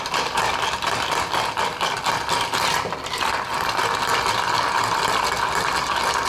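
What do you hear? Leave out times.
Bar spoon stirring ice cubes in a glass mixing glass.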